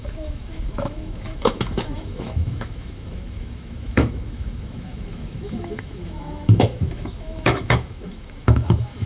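Scattered clicks and knocks of plastic jars, lids and small containers being picked up, opened and set down on a wooden table, with faint voices murmuring between them.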